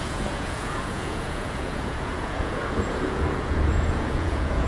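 Rainy city street ambience: a steady hiss of rain and wet traffic, with a low rumble growing louder about two-thirds of the way in.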